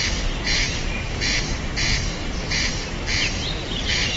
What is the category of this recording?
Soundscapes > Nature